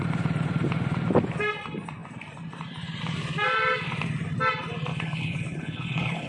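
Vehicle horns tooting three short times, at about one and a half, three and a half and four and a half seconds in, over the steady drone of running motorcycle engines.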